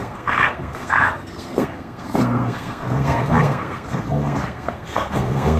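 Two boxer dogs play-fighting, growling and grumbling at each other in repeated low pulses, with two short sharp yaps about half a second and a second in.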